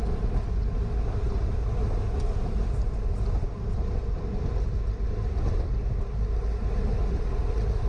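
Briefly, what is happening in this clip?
Heavy wind rumble on a GoPro's microphone while riding a bicycle at race speed.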